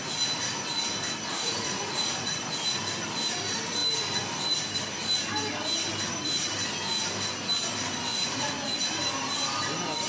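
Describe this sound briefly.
Milk separator machine running with a steady high-pitched whine over a continuous mechanical rattle.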